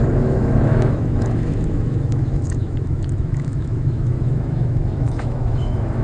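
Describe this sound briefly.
A steady low rumble runs throughout, with a few faint, sharp clicks of eating as fried chicken wings are bitten and chewed.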